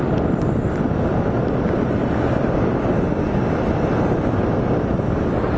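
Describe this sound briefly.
Motorcycle cruising steadily at about 110 km/h: loud, even wind rush on the microphone over the drone of the engine and tyres.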